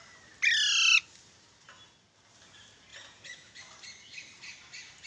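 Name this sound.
parakeet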